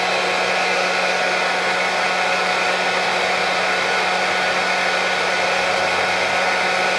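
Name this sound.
hair dryer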